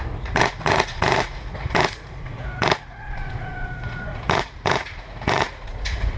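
CYMA RPK airsoft gun with a Wolverine Inferno Gen 2 HPA engine firing about eight short full-auto bursts. They come as a rapid group of five, then, after a pause of about a second and a half, three more.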